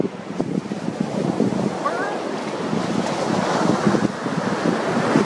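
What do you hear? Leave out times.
Ocean surf breaking on a sandy beach, a steady wash that swells louder with each breaking wave. Wind is buffeting the microphone.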